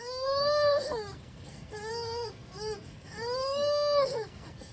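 A baby crying in a run of wails: a long rising-and-falling cry, two short ones, then another long one.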